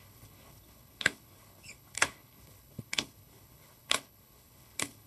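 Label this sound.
trading cards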